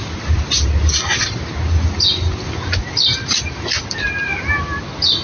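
Short mews from a kitten and high bird chirps, with a few sharp clicks scattered through; a longer gliding call comes in the second half.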